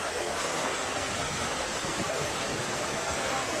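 Steady wash of splashing water from a dense pack of swimmers churning through open water at front crawl.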